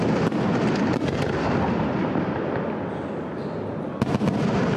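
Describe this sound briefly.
Aerial fireworks display.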